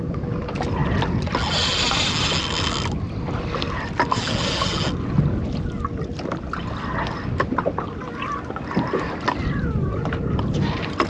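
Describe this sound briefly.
Open-air sound aboard a small fishing boat: wind on the microphone and water noise, with a faint steady hum, scattered light knocks, and three louder rushes of hiss.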